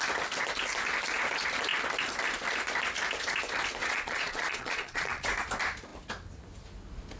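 Audience applauding: a dense patter of many hands clapping that thins out and dies away about six seconds in.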